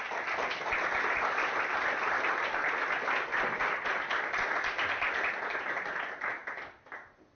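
Audience applauding, a dense clatter of many hands clapping that begins at once and dies away about six and a half seconds in.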